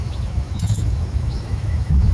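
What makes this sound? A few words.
ambience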